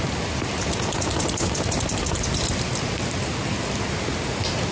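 Steady rain falling, with a quick run of sharp clicks and rustles from about a second in to near the middle, as a backpack and gear are handled.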